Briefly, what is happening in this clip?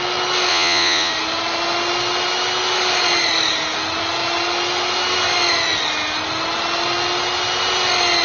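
Bench-mounted electric drill running continuously while it bores a row of holes through a wooden strip.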